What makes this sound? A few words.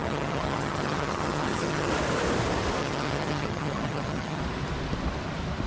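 stream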